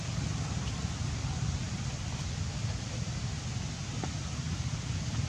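Steady outdoor background noise with a fluttering low rumble, like wind buffeting the microphone. It cuts out to silence for a moment near the end.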